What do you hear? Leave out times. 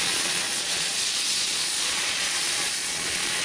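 Steady, loud hiss of escaping steam from a GWR Hall-class steam locomotive standing close by.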